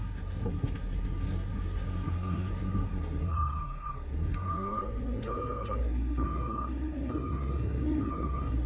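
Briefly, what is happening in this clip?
Trencher engine working under changing load, its pitch rising and falling.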